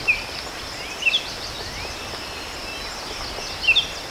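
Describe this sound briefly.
Forest nature ambience: scattered short, high bird chirps that come in small bunches, over a steady high-pitched drone.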